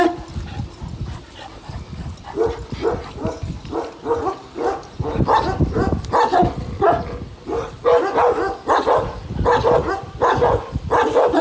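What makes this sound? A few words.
dog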